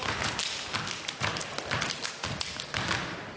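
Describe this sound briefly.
Step team stepping: rapid, sharp foot stomps on a wooden stage mixed with hand claps and body slaps, in an irregular rhythm.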